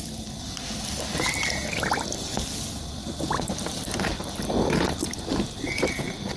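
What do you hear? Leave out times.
Light water splashing and sloshing as a toy crocodile moves through a shallow tub of water.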